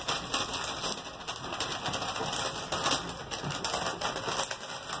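Hands rubbing and smoothing a clear plastic cover film down onto a sticky diamond painting canvas: a soft, continuous brushing and rustling with light scratchy ticks.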